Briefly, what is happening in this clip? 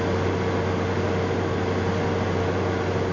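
John Deere 7800 tractor's six-cylinder diesel engine running steadily, heard from inside the cab, a low drone with a constant higher tone over it.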